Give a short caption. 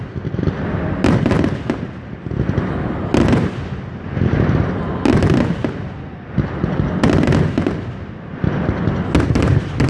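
Fireworks going off one after another: shells launching and bursting in the sky.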